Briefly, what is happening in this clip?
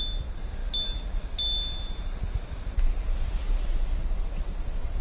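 Low wind rumble on a camera microphone by the sea.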